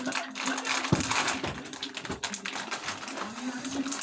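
Plastic snack packets crinkling and crackling as they are handled and torn open, with crunchy snacks being eaten; a sharp snap about half a second in.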